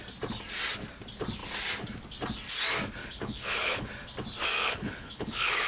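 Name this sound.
heavy breathing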